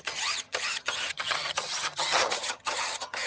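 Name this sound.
cordless drill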